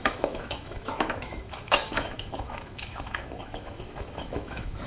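Eating instant ramen noodles in broth: slurping and chewing, with a metal spoon and fork clinking sharply against a ceramic bowl and a stone plate. The clinks and mouth noises come thick and fast for about four seconds, then thin out.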